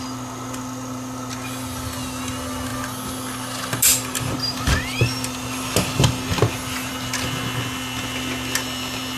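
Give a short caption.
Scattered clicks and taps from a Sony DCR-TRV340 Digital8 camcorder being worked by hand just after powering up, its buttons and mechanism operated.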